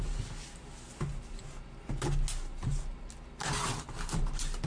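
A cardboard box being handled and its seal broken open: a few short scrapes and rustles of cardboard, the loudest about three and a half seconds in.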